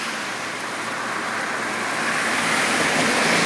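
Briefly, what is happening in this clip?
Small sea waves washing against shoreline rocks, the noise swelling and easing.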